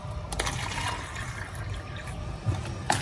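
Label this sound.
pouring water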